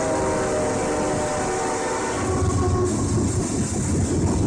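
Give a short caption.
CSX freight train's diesel locomotives approaching a grade crossing, rumbling and sounding their multi-tone air horn in several blasts, the last two nearly run together.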